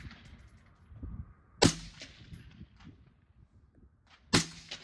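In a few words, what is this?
rifle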